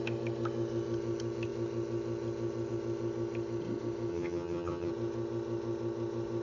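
La Marzocco GS/3's rotary vane pump running steadily at nine bar with the paddle only partly opened for slow pre-infusion, humming with a fast, even warble. The warbling is the sign that the Rhyton shaft's inlet is exposing just enough of a hole for water to trickle through, while the excess pressure is held back in the pump's bypass.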